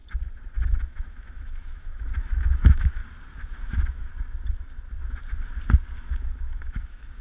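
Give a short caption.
Mountain bike ridden fast over a dirt singletrack. Wind buffets the microphone as a steady rumble, broken by irregular knocks and rattles as the bike hits bumps in the trail.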